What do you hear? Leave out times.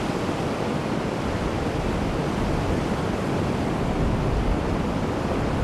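Ocean surf breaking on a beach: a steady, even rush of noise.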